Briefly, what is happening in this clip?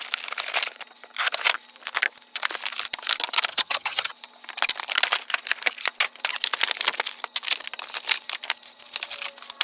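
Cardboard boxes and plastic packaging being handled, torn open and crinkled in irregular bursts, with scattered sharp knocks as tool parts are set down on a wooden workbench.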